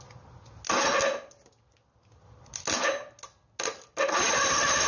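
Electric starter cranking an Evinrude 60 HP two-cylinder two-stroke outboard for a cold, dry compression test: three short bursts, then a longer crank near the end.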